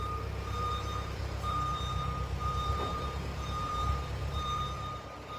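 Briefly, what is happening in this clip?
SkyTrak 10054 telehandler reversing.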